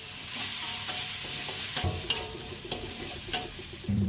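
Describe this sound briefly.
Ground spice paste with bay leaves sizzling as it fries in oil in a wok, while a metal spatula stirs it and scrapes against the pan.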